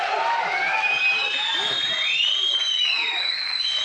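Studio audience laughing and whooping, with high whistles over the crowd noise, one of them rising and falling in the second half.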